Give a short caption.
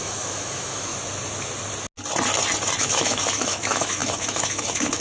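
Mustard-and-ginger paste with turmeric and chilli powder sizzling in hot oil in a metal kadai, a steady hiss.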